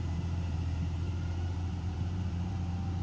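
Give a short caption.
Caterpillar D6R XL crawler bulldozer's diesel engine running steadily as the dozer works the dirt track.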